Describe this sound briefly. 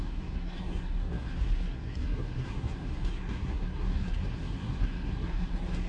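Passenger coaches of a departing train rolling past, wheels clicking over the rail joints above a steady low rumble.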